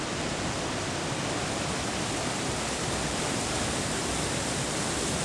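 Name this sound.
river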